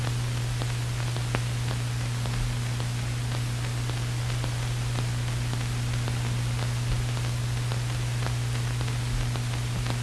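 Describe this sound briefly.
Steady low hum with an even background hiss: the noise floor of an old film soundtrack.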